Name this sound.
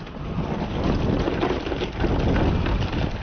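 cooler wheels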